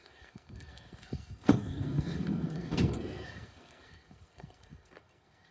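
The Vauxhall Combo van's side sliding door being opened: a click as it unlatches about one and a half seconds in, a rumble as it rolls back along its track, and a knock as it stops at the end of its travel about a second later.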